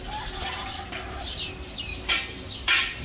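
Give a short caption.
Small birds chirping.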